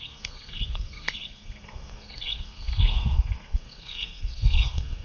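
Tropical forest ambience: a steady high-pitched insect drone, with short falling chirping calls repeated every half second or so. Low rumbles of handling noise near the microphone swell a few times as the fish is unhooked.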